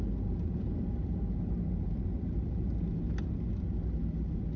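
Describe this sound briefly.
Cabin sound of a Boeing 737-800 landing: steady engine and airflow rumble on short final.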